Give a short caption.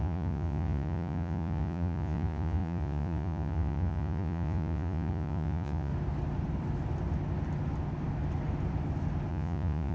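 Volvo FH 500 truck's 13-litre inline-six diesel running steadily at motorway speed, with a low engine drone and road noise.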